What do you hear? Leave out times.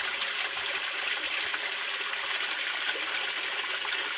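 Shallow rocky stream running over stones, a steady rush and trickle of water, with a thin steady high whine above it.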